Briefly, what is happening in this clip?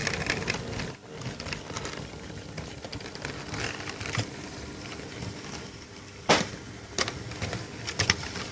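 Sound-equipped model steam locomotive.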